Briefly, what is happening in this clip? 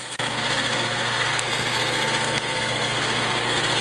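Coffee-making machinery running.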